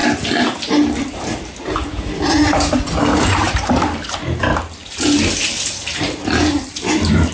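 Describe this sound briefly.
Breeding sow grunting repeatedly while being scrubbed with a brush during a bath.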